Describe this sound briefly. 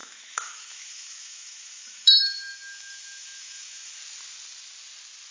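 A few small clicks.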